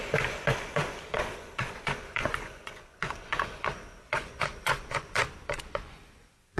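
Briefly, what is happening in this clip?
Marinated goat offal hitting hot oil in an aluminium pot.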